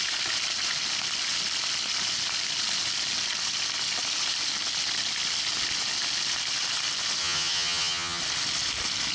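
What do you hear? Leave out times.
Pork chop pieces deep-frying in hot oil in a metal wok.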